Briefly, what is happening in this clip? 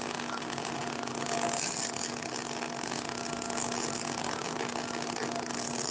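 MIG welding arc crackling steadily as a bead is laid on a steel reinforcement plate on a truck rear axle housing, with a steady low hum underneath.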